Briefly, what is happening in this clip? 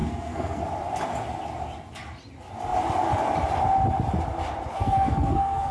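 Steel sliding-folding gate pushed open by hand.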